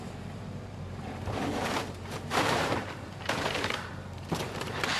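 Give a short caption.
Heavy demolition equipment runs steadily as the wooden frame of a house is torn down.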